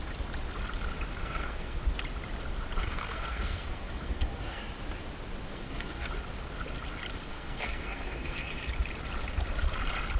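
Double-bladed kayak paddle dipping and swishing through river water with soft splashes and drips, over a low wind rumble on the microphone.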